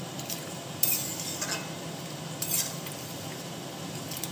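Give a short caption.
Metal spatula stirring thick potato curry and broken papad pieces in a metal kadai, with scattered scrapes and clinks against the pan and soft wet squelching. Under it runs a steady low hum.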